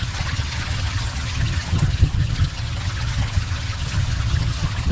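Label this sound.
water cascade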